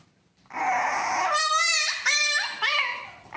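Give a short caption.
A puppy whining and yipping over and over, some cries long and wavering.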